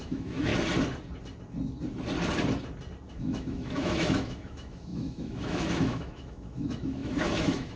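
GE GTW720BSN0WS top-load washer agitating its load during the wash phase: a rhythmic swish-and-slosh of water and laundry about every second and a half as the washer drives the load back and forth, over a low motor hum.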